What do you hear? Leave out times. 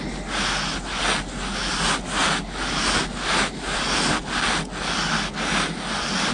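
Fly line being stripped in by hand on the retrieve.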